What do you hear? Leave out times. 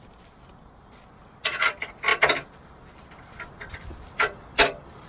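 Metal hand tools clicking and clinking against a car part.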